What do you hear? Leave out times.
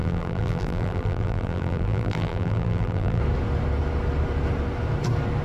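Steady low mechanical hum with a faint steady tone, and a few light clicks as small screws are set by hand into pre-drilled holes in a wooden table panel.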